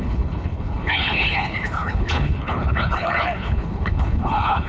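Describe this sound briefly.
Distant shouts and calls from players and people on the sidelines across a football pitch, over a steady low rumble of wind on the microphone.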